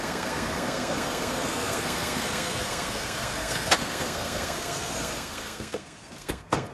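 A car driving in slowly, a steady engine and tyre rumble that dies away about five and a half seconds in, followed by several short clicks and knocks of a car door being opened.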